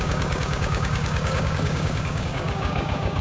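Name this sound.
engine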